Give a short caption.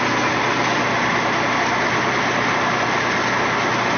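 Tractor engine running steadily, driving a rear-mounted mud-suction water pump through a pulley, with water gushing from the pump's outlet.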